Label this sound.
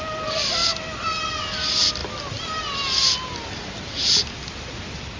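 fly line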